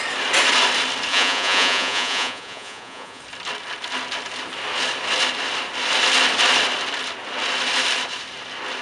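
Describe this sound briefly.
Heavy wind-driven rain lashing the roof tiles in a thunderstorm, a dense hiss that surges and eases in waves.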